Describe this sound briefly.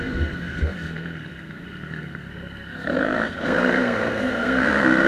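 Motocross dirt bike engine revving up and down as it is ridden hard over a rough dirt track, heard close from the handlebar-mounted camera, with sharp knocks from the bike over ruts and landings now and then.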